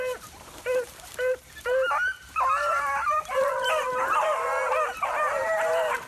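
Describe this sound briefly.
A pack of beagles baying as they run a rabbit. The calls come as short barks one after another.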